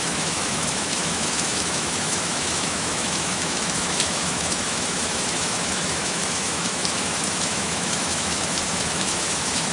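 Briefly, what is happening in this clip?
Steady rain falling: an even, unbroken hiss with scattered single drop ticks.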